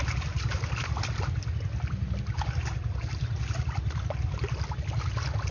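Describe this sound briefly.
Splashing and sloshing of shallow muddy water as hands grope in the mud and lift out a catfish.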